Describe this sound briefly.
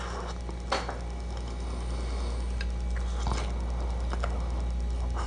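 Close-up chewing of a Big Mac and fries: soft wet mouth sounds and crackles, with a few sharp clicks, over a steady low hum.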